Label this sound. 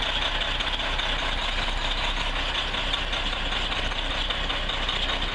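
truck engine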